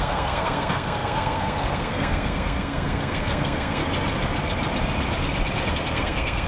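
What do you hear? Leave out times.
Crawler bulldozer's diesel engine running steadily under load as the blade pushes soil.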